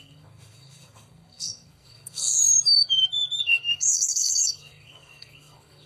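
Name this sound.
flycatcher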